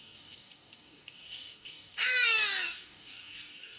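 A baboon gives a single loud, wavering cry about two seconds in, its pitch jumping up and then sliding down over under a second.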